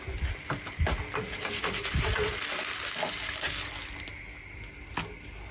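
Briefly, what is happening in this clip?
Kitchen knife chopping green onions on a plastic cutting board.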